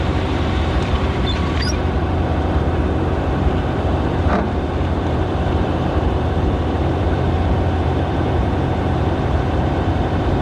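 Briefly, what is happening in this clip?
Oliver 77 tractor's six-cylinder engine running steadily as the tractor pulls a plow.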